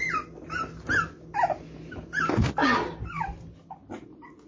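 Month-old Cavalier King Charles Spaniel puppies whimpering: a string of short high whines, each falling in pitch, with a thump about halfway through.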